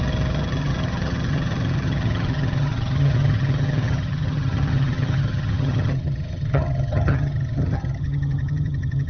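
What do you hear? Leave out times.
Four-wheeler (ATV) engine running steadily under load as it tries to tow a chisel plow, without enough power or weight to pull it.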